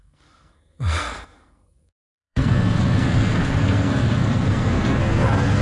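A single short sigh about half a second in. After a gap of dead silence, a steady low background hum starts abruptly and runs on.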